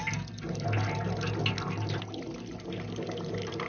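Water splashing from a running spout onto a steel plate and stone as dishes are rinsed by hand, with short clinks of metal dishes.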